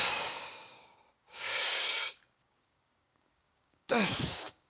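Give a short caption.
A weightlifter breathing hard through a set of barbell bench presses.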